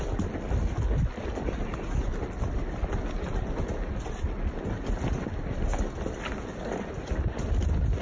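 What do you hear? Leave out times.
Mule hooves clip-clopping at a walk on a leaf-covered dirt trail, with stretches of low rumble on the microphone.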